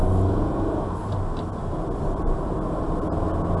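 A car's engine and tyre rumble heard from inside the cabin as the car gathers speed out of a right turn.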